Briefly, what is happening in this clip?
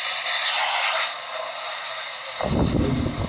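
Oxy-fuel cutting torch hissing as it cuts through the steel of an excavator's stick to remove the torn section.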